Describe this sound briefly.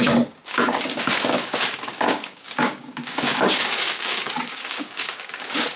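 Clear plastic packaging bags crinkling as they are handled and pulled open.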